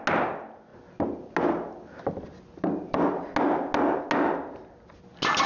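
Red rubber mallet knocking glued wooden legs into a rocking chair seat, about ten sharp blows in two runs with a short pause between. Near the end, a pneumatic nail gun fires with a loud snap.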